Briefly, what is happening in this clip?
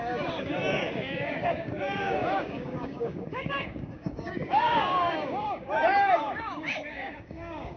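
Voices of football players and coaches calling out across the pitch throughout.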